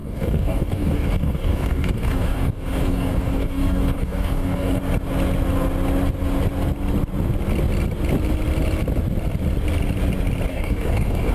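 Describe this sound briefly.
Hyundai Genesis Coupe's 3.8-litre V6 heard from inside the cabin under hard acceleration, its pitch climbing and dropping back at gear changes.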